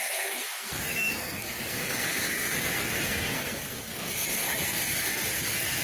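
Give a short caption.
Wind buffeting the microphone over waves washing on a lakeshore: a steady, rumbling rush that swells and eases.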